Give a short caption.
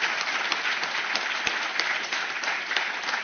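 Audience applauding with many hands clapping, steady throughout.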